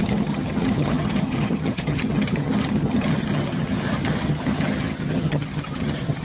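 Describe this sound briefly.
Dog sled gliding over a packed snow trail: a steady hiss and scrape from the runners, with frequent small knocks and rattles from the sled and harness and some wind on the microphone.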